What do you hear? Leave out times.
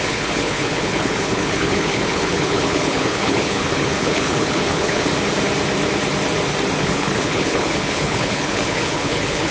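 Band sawmill running with a steady mechanical drone.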